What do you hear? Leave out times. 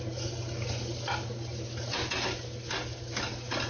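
Vegetables and udon noodles stir-frying in a wok over a gas flame.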